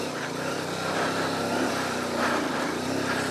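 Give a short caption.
Dual-sport motorcycle engine revving up and down in repeated bursts as the bike labours up a steep dirt trail.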